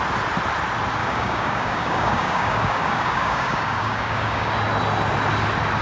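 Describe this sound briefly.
Jet airliner engines roaring as the planes climb out overhead after takeoff.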